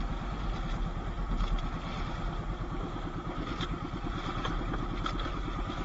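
Small engine of a motorized outrigger fishing boat (bangka) running steadily with an even rapid pulse, with a few light knocks about three and a half to five seconds in.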